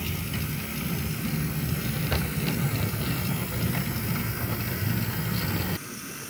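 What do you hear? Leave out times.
A Bachmann OO-gauge Class 08 diesel shunter model running along sectional track: a steady whirr and rumble of the small locomotive on the rails. The sound changes abruptly a few times where shots are cut together.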